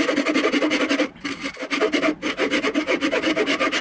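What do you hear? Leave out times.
Fine-toothed hand saw cutting through a wooden board in quick, short strokes.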